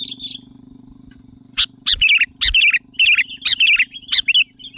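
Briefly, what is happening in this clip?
Sooty-headed bulbul singing loudly and excitedly: rapid runs of bright chattering notes.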